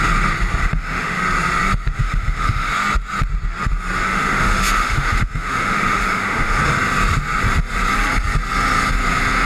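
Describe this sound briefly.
Snowmobile engine running at speed, with a steady rushing noise from the track and snow; the engine pitch dips and climbs a few times as the throttle changes.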